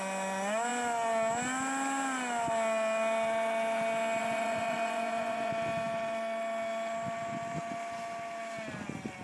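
Electric RC F-18 model jet's motor whining, its pitch surging up twice about a second in before settling into a steady high whine under power. The pitch sags near the end.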